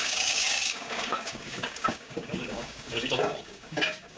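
Sped-up workshop sound: a loud hiss for about the first second, then scattered metallic clinks and clatter.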